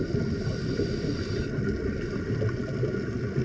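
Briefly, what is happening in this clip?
Scuba regulator breathing underwater.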